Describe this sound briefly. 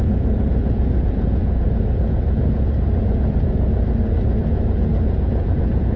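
Single-engine propeller airplane's piston engine running steadily at low taxi power, a deep drone.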